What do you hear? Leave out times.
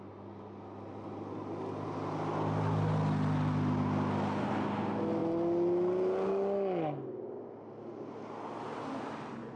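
Cars passing one after another through a bend, their engines accelerating, with engine notes that rise and fall.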